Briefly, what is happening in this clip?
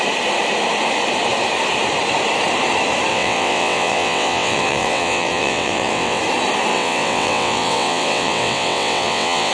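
Freight train of covered wagons rolling past close by behind an electric locomotive.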